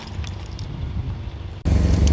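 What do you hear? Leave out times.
A car's tyre rolls slowly over asphalt with the engine running as a low rumble.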